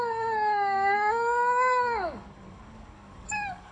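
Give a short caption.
Husky puppy howling.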